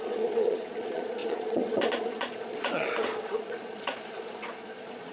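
Sipping a drink from a mug, then a few sharp knocks about one and a half seconds in as the mug is set down on the desk, followed by some paper rustling from a book being handled, over a faint steady hum.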